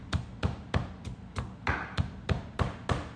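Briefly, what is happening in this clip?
Wooden pestle pounding chopped garlic in a wooden mortar to crush it and draw out its juice.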